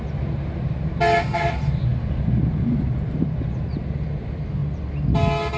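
Train horn sounding: two short toots about a second in, then a longer blast starting near the end, over a steady low rumble.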